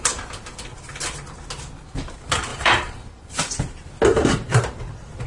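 Scattered light clicks and rustles as diced bacon is shaken from a plastic pack into the stainless steel bowl of a kitchen machine, with the bowl's lid being handled near the end.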